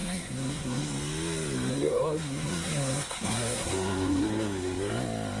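Dirt bike engine running under load, its pitch rising and falling as the throttle is worked.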